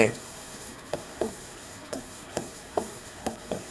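A pen writing on an interactive smart-board screen: a quick, irregular run of light taps and scratches, about three a second, as the strokes of a handwritten word go down.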